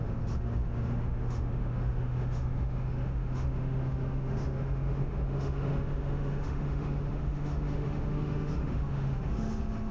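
Car driving with steady road and tyre noise, its engine note slowly rising as it accelerates and then dropping about nine seconds in. A faint tick repeats about once a second.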